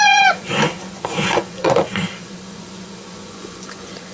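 A child's high-pitched squeal, voicing a toy horse, lasting about half a second and dropping slightly at the end. It is followed by a few light knocks of plastic toy figures on the floor, then quiet.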